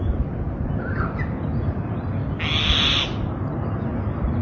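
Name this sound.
bird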